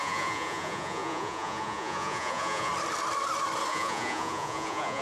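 Racing radio-controlled model boats' motors whining at high revs as they run laps on the water, several wavering high tones over a hiss of spray. The whine swells about three and a half seconds in as a boat passes closer.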